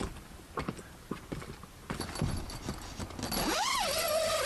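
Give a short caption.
Knocks and clicks of a man climbing a telescopic aluminium ladder and hauling himself up into a roof tent.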